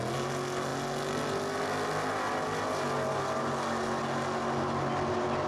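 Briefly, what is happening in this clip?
Two drag-racing cars, a first-generation Camaro and a Fox-body Mustang, launching and running down the strip at full throttle, their engines loud and steady.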